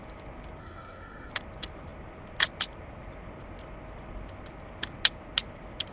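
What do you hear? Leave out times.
Hard plastic clicks and snaps from a Transformers Armada Optimus Prime toy's joints and panels as it is transformed by hand.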